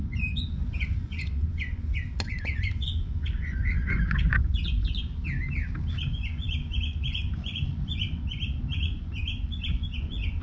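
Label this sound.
spray can, birds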